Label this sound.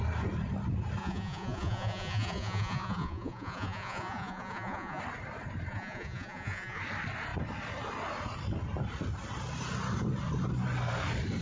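traffic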